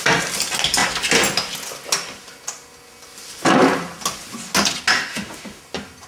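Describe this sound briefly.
Horizontal window blinds rattling and clattering in irregular bursts as a cat paws and jumps at them, with quieter stretches in between.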